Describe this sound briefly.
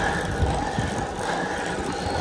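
Road bike being ridden uphill: a steady rolling noise of tyres over rough, cracked asphalt, with a few sharp clicks scattered through it.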